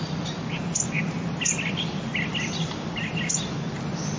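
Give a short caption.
Birdsong.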